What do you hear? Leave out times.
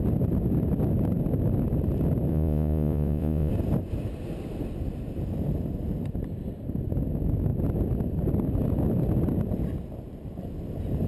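Wind rushing over the camera microphone of a paraglider pilot in flight: a loud, low rumble that swells and eases with the airflow and drops off briefly a few times.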